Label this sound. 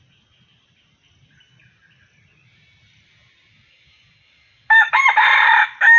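rooster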